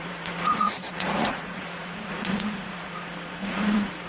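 Steady low electrical hum on the audio line, with scattered faint clicks and a few brief soft noises.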